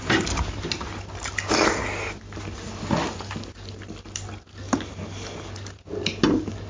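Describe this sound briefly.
Two people eating rice and chicken curry by hand from stainless steel plates: chewing and fingers squishing and scooping rice, in irregular short noises over a steady low hum.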